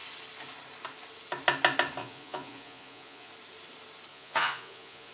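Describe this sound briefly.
Wooden spatula stirring okra in spice masala in an unglazed clay pot, scraping and knocking against the pot, over a faint sizzle of the frying masala.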